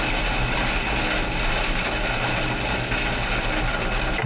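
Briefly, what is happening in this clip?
Victory Sweepers E600 tow-behind sweeper working over asphalt: brushes scraping and rattling, with a steady low hum underneath.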